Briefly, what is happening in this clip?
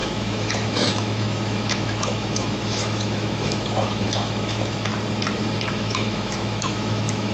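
A person chewing mouthfuls of roast lamb leg close to the microphone: scattered small wet mouth clicks and lip smacks over a steady low hum.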